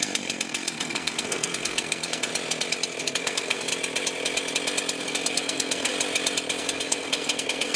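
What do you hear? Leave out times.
Jonsered 2165 two-stroke chainsaw running steadily.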